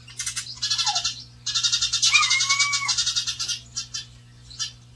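Eurasian tree sparrows chattering in two fast, rattling bursts, the second longer. A short whistled call rises and falls in the middle of the second burst.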